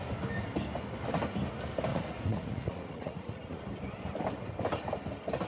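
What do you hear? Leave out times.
Passenger coaches of the Pakistan Express rolling past as the train pulls out of the station: a steady rumble with the wheels clicking and clattering irregularly over the rail joints.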